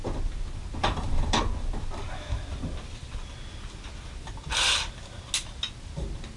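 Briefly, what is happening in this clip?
Cordless drill driving the microwave's upper mounting bolts, coated with threadlocker, into the bracket.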